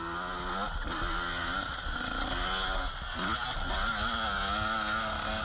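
Motocross bike engine running hard, its pitch rising and falling again and again as the throttle is worked, over a steady low rumble.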